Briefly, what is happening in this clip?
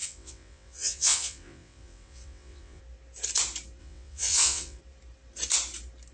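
Scissors snipping through a thick hank of braiding hair to cut it in half.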